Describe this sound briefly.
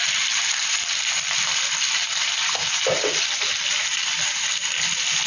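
Chopped onions sizzling steadily in hot sesame oil in a cast-iron skillet.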